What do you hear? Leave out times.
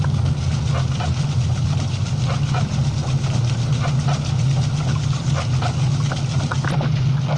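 Water splashing and running off a small ornamental wooden water wheel, with many short light clacks at uneven intervals, over a steady low hum.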